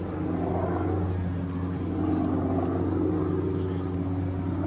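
Aircraft engine noise as a plane flies past overhead: a steady rushing drone over a low hum, swelling slightly about two seconds in.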